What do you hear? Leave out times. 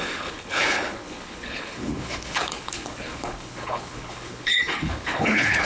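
A man grunting and breathing hard as he strains against duct tape wound round his body, the tape crinkling and rustling as he twists.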